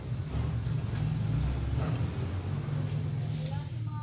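A motor vehicle's engine running close by: a low, loud rumble that swells through the middle and eases off near the end, as of a vehicle passing.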